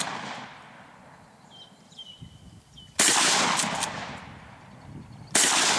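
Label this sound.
shotgun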